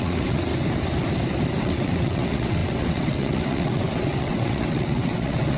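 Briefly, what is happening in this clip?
Four Wright R-1820 Cyclone nine-cylinder radial engines of a Boeing B-17G Flying Fortress running together at idle, a steady, unbroken propeller-and-engine rumble.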